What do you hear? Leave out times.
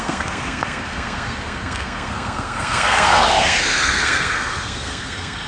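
Cars driving past on a wet, slushy road, their tyres hissing.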